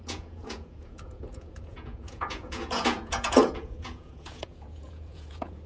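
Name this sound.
chain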